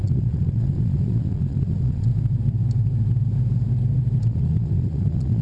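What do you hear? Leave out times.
Boat motor running steadily, a loud, even low rumble.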